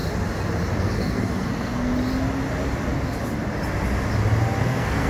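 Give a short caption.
Heavy Mercedes-Benz diesel trucks running and pulling past, a loud, steady engine rumble with road noise.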